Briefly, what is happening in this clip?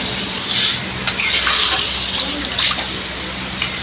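Metal ladle stirring and scooping broth in a wok, with the liquid sloshing and dribbling back off the ladle into the pot.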